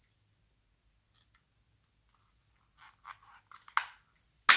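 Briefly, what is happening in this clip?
Small plastic toy containers being clicked open and shut and their contents of slime and kinetic sand emptied into a glass dish: about a dozen short separate clicks, crackles and sticky crunching handling noises with quiet gaps between.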